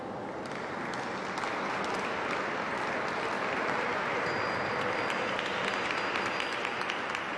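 Audience applause, building about half a second in, with many sharp individual claps.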